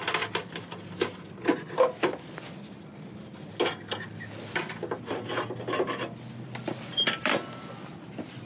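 Steel top plates of a sheet-metal camping stove being slid back and lifted off: scattered metal scrapes and clinks, with one sharp clank about seven and a half seconds in.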